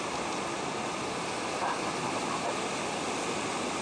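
Steady rush of whitewater: river rapids running fast.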